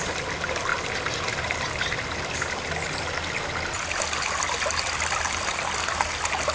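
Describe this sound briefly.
Outdoor bush ambience of a creek.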